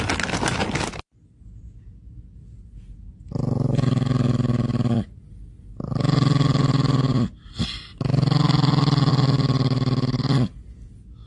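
Small Chihuahua growling: three long, low, steady warning growls, a few seconds each, with short pauses between them and a fourth starting near the end. The dog bares its teeth as it growls.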